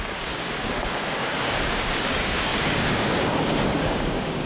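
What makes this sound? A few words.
waves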